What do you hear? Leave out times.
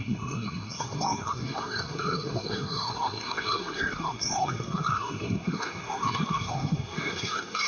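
White-backed Australian magpie singing a soft, rambling warble of many short chirps, trills and gliding notes.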